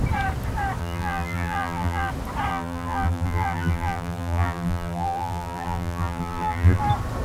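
Gulls calling in a long run of short, repeated notes, two to three a second, over a low wind rumble on the microphone.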